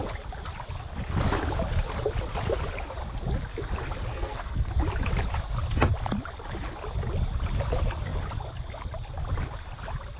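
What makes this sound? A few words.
river water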